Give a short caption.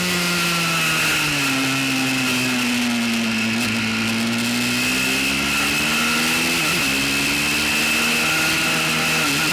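Pit bike engine running hard, its pitch climbing and falling with the throttle and jumping abruptly several times at gear changes. Steady wind rush and a constant high whine run underneath.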